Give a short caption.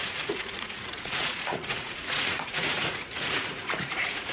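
Thin clear plastic bag crinkling and rustling continuously as it is pulled off a boxed appliance, a dense run of sharp crackles.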